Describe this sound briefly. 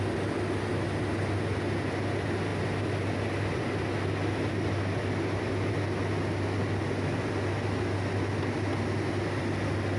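A steady machine drone with a constant low hum under a broad rushing noise.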